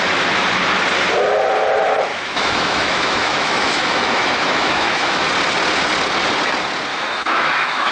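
Cab noise of Victorian Railways R class 4-6-4 steam locomotive R 707 under way: a steady rush of exhaust, steam and running gear, with a short blast on the whistle about one and a half seconds in.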